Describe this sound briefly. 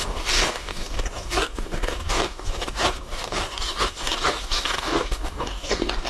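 Crushed ice chewed close to clip-on microphones: a dense, continuous run of crunches, mixed with fingers scooping and squeezing handfuls of soft crushed ice in a glass bowl.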